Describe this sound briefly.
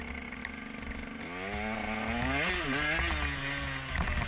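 KTM EXC 125 Six Days single-cylinder two-stroke enduro engine under way.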